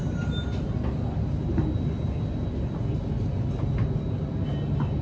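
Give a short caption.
Steady low rumble and hum of an MRT train standing at a station platform.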